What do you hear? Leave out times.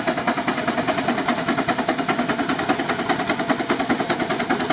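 A 6 hp Advance steam traction engine, a scratch-built reproduction, working on a dynamometer. Its exhaust fires fast, even, sharp beats at a steady pace under load.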